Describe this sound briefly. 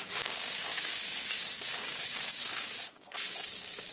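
Hand-sanding with a sheet of 220-grit sandpaper.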